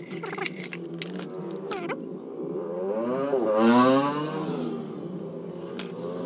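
Steel hand tools clinking as they are handled and set down, with a sharp clink about two seconds in and another near the end as a wrench is laid on the floor. Around the middle, a passing vehicle's engine rises and falls in the background, the loudest sound.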